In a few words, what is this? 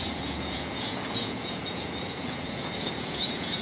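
insects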